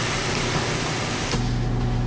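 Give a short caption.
Deer breakfast sausage frying in a stainless steel skillet, a steady sizzling hiss with faint pops.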